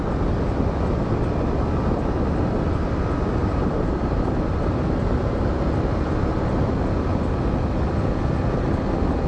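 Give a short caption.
Steady rush of wind on the microphone of a Yamaha MT-15 motorcycle riding at road speed, with its single-cylinder engine running underneath.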